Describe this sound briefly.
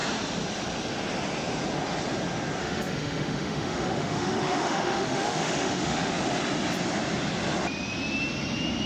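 Boeing 737's CFM56 turbofan jet engines over a steady rumble as the airliner lands.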